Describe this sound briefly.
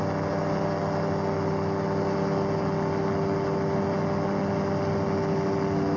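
BAD-12 Gyrotrainer gyroplane's engine and propeller droning steadily in flight, heard from inside the cabin.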